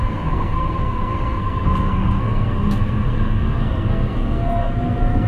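Running sound inside the motor car of a JR East E531-series electric train: a steady rumble of wheels on rail under a traction-motor whine whose tones climb slowly in pitch as the train gathers speed. One sharp click about two and a half seconds in.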